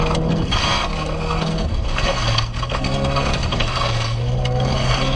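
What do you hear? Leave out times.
Rally car engine driven hard on a gravel stage, heard from inside the cabin: the engine note climbs through the revs and drops sharply several times at gear changes and lifts for corners. Gravel hiss from the tyres and stones rattling against the underside run beneath it.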